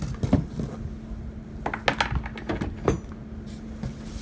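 Light clicks, taps and rattles of a heat press's power cord and parts being handled and set down among polystyrene foam packing, with a cluster of sharper taps about two seconds in and another about three seconds in.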